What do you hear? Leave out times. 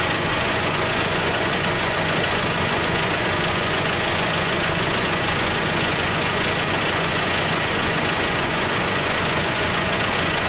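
Car engines idling steadily.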